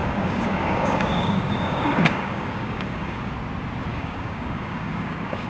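Road traffic passing, a steady noise that eases off after about two seconds, with a sharp click just after and a light tick a second later.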